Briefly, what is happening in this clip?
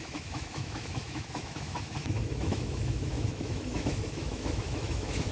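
Passenger train running along the line, heard from inside the carriage: a steady rumble of wheels on rail with rattling and clickety-clack.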